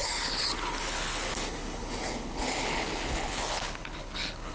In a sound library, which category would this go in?
Sound effects > Objects / House appliances